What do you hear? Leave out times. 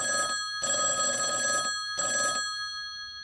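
Telephone bell ringing.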